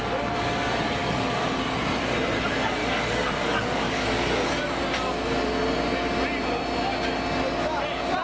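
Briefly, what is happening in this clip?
Takeuchi TB175W wheeled excavator's diesel engine running steadily as the machine drives slowly past.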